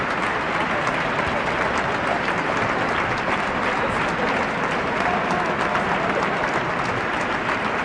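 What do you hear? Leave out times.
Audience applauding steadily, a dense even clapping of many hands.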